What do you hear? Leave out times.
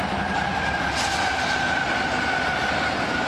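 BNSF double-stack intermodal freight train passing close: a steady rumble with wheel clatter.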